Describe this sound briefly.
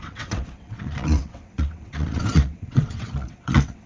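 Irregular metal knocking, clunking and scraping from hands and tools working on a furnace's evaporator coil and sheet-metal cabinet.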